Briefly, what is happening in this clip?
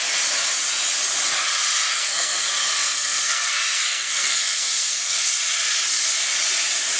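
NSW AD60 class Beyer-Garratt steam locomotive 6029 pulling away with its train, its open cylinder drain cocks giving a loud, steady hiss of steam.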